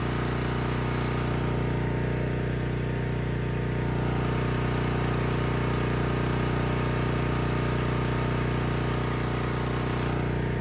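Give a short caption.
Small gas engine of a pressure washer running steadily, driving its 4 gpm AAA pump.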